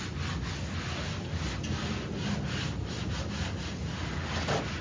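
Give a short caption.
Whiteboard eraser wiping marker off a whiteboard.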